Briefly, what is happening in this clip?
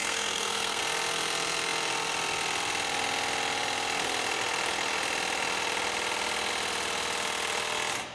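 Cordless impact wrench hammering at the front wheel hub.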